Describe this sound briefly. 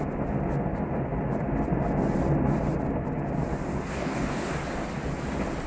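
Gas grill burners running under a tri-tip, a steady low rush of flame.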